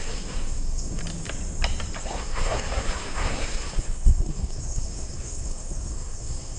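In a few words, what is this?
deer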